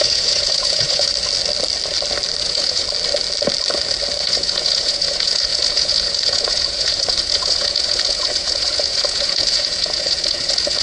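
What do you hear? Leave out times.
Underwater sea noise: a steady, dense crackle of fine clicks like frying.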